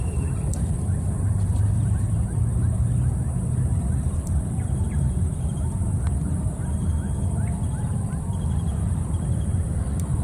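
Outdoor ambience: a steady high-pitched insect drone over a low rumble, with faint scattered chirps and a few sharp clicks.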